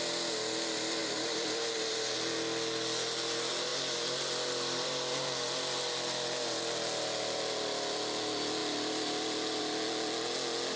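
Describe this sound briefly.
Turbocharged diesel pulling truck engine running.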